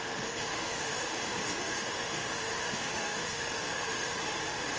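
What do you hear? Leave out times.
Puffed-snack machine running with a steady whir and hiss, its motor going constantly while the puffed pieces spill off its chute into a plastic bin.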